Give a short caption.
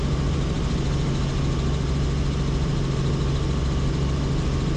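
Helicopter engine and rotor running steadily: a constant, unchanging drone with a strong low hum and a few higher steady tones over it.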